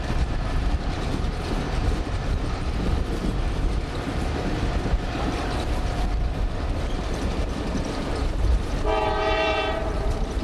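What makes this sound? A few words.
train horn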